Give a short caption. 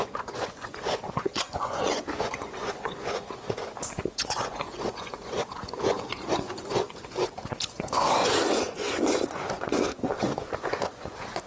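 Close-miked eating: crisp bites and wet chewing with a steady crackle of small clicks, and a few louder bites along the way.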